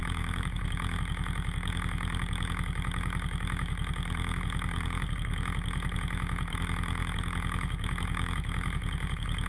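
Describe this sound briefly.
Off-road vehicle's engine idling steadily while the machine stands still.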